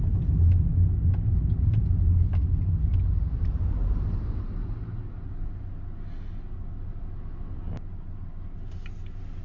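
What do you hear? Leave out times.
Engine and road noise inside the cab of a Honda N-VAN six-speed manual, with its 660 cc three-cylinder engine running steadily as the van is driven.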